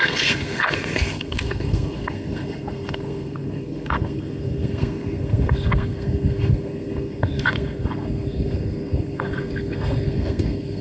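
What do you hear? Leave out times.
Steady engine hum of an aquatic weed-harvester boat running.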